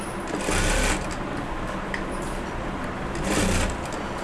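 Typical industrial single-needle lockstitch sewing machine stitching a sleeve hem, running slowly with two louder spurts, about a second in and again just before the end.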